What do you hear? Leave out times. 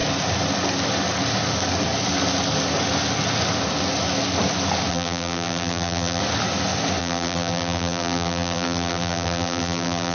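Peanuts and chopped onion sizzling in oil in a nonstick kadai while being stirred with a spatula.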